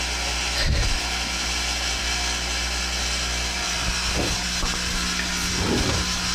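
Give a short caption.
Steady electrical hum and hiss from a low-quality recording setup.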